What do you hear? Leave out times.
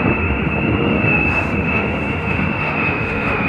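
Jet engines of a B-52 bomber flying over.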